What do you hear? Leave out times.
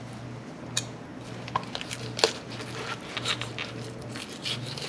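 Fillet knife cutting along a tilapia's back through its big, hard scales and thick skin on a plastic cutting board: a run of short scraping, crackling strokes.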